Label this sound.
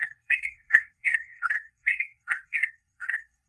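bulbul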